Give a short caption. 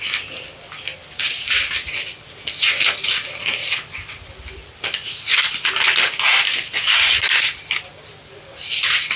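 Paper pages of a handmade junk journal being turned by hand: a run of dry rustles and flaps, several in a row.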